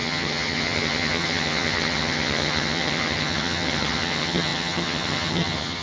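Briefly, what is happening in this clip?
Waterfall rushing steadily down a narrow rocky chute, a loud even roar of falling water.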